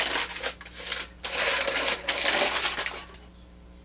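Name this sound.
paper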